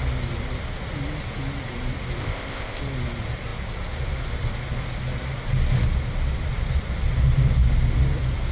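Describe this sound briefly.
Steady rain falling.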